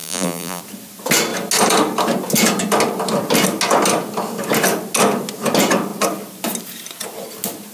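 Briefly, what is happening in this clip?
A small metal wrench working the tight thermocouple nut on a furnace gas valve: irregular metallic clicks and scrapes of tool on fitting, over a faint steady low hum.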